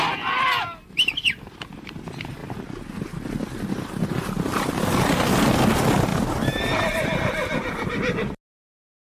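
A horse whinnies with a falling neigh, gives a short high call, then galloping hoofbeats build up louder for several seconds before cutting off abruptly near the end.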